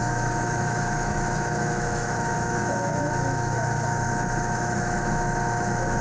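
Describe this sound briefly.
Steady hum of a stationary Yamaman Yukarigaoka Line train heard inside its cab: a constant low drone with several steady whining tones from its onboard electrical equipment.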